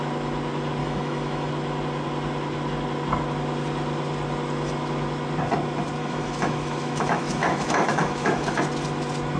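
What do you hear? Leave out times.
A new spin-on oil filter being wiped and threaded by hand onto a Kubota L2350 tractor engine.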